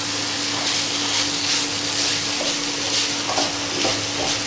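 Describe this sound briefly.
Cooked rice being stirred into tomato masala in a hot non-stick pan: a steady sizzle, with scattered light knocks and scrapes of a plastic spatula against the pan.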